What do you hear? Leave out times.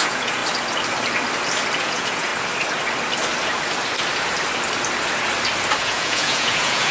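Steady rain falling: a dense, even hiss of drops with a few brief louder ticks.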